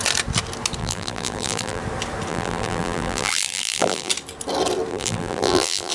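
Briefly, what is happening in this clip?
Two metal-wheeled Beyblade spinning tops launched into a plastic stadium.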